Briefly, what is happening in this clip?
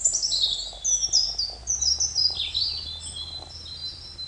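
Songbirds singing and chirping in short repeated phrases, over a thin, high, steadily repeated call.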